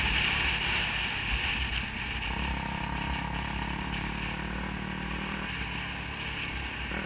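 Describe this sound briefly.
Dirt bike engine running under way, its revs rising and falling as the throttle and gears change, with wind buffeting the microphone.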